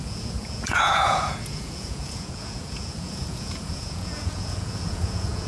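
An insect's steady, high-pitched buzz with a faint pulse, running on in the background, with a short, sharp noise about half a second in.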